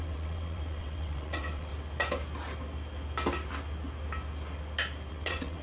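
A metal spoon stirring in an aluminium cooking pot, scraping and clinking against its side. The sharp clinks come irregularly from about one and a half seconds in, over a steady low hum.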